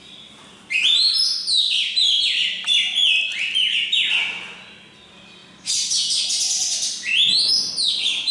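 Caged oriental magpie-robin singing in two loud runs of quick, varied whistled phrases, the first starting about half a second in and the second about five and a half seconds in.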